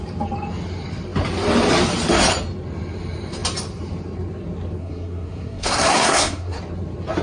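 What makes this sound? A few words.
faucet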